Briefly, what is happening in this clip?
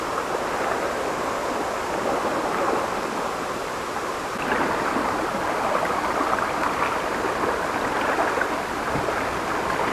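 Seawater washing and trickling over and between shore rocks in shallow pools.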